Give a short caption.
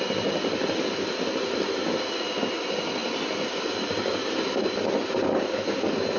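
Electric hand mixer running steadily, its beaters whipping cream cheese and butter in a glass bowl.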